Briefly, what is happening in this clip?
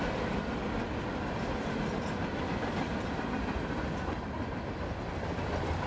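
Norfolk Southern mixed freight cars rolling steadily past: a continuous rumble of steel wheels on rail with clickety-clack over the rail joints.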